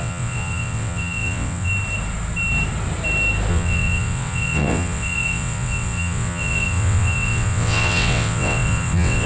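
A vehicle's reversing alarm beeping steadily at about two high beeps a second, faint over a low rumble. Two sharp knocks, one about four and a half seconds in and one near the end.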